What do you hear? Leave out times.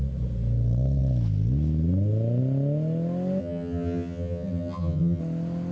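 2022 Subaru BRZ's 2.4-litre flat-four through an HKS Spec L exhaust, accelerating hard away and fading down the road. The engine pitch climbs and drops with the gear changes.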